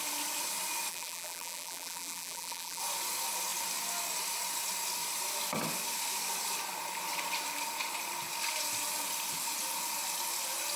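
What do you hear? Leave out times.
Bathroom sink tap running steadily into the basin.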